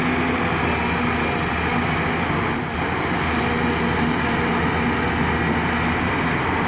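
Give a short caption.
JCB JS205 hydraulic excavator's diesel engine running steadily, with an even, unchanging drone.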